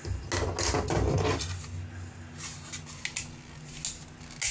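Plastic parts of a Super Bang toy machine gun clicking and clattering as they are handled and fitted into the gun's body: a quick run of clattering clicks about half a second in, then a few single sharp clicks, the loudest near the end.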